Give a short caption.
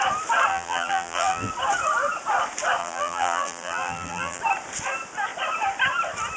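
Several hunting hounds baying, many short overlapping calls with no pause.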